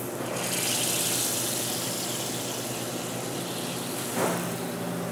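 Hot pan sauce (a demi-glace) hissing as it is poured from a sauté pan onto a plate: a brighter liquid hiss starts about half a second in and fades over a couple of seconds, over the steady hiss of a restaurant kitchen. A few light knocks of the pan or utensil come near the end.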